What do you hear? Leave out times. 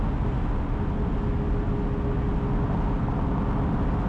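Carbureted 1965 Ford Mustang Fastback's engine accelerating, heard from inside the cabin.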